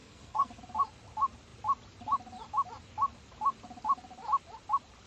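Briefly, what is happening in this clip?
Bird calls.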